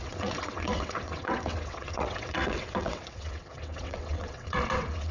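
Wooden spatula stirring squid in a simmering coconut-milk curry, scraping and knocking against the sides of a metal pot, a string of short scrapes with the loudest about four and a half seconds in, over a low sizzle from the pan.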